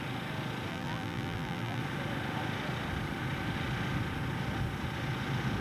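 Small tractor engines running at the start line of a dirt drag strip, a steady mechanical noise with a low rumble that grows from about halfway in.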